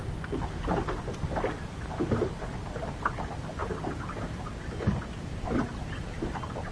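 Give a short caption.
Small waves lapping and slapping against a fishing boat's hull, with irregular light taps and splashes.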